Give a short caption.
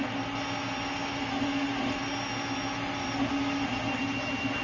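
Creality Ender 3 3D printer printing, with vibration dampers fitted to its X and Y stepper motors.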